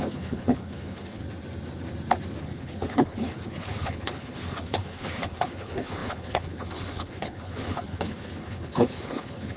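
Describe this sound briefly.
Scattered clicks, knocks and rattles of tools and metal and plastic parts being handled on a workbench as a Stanley circular saw is taken apart, with a cordless drill-driver used on its screws.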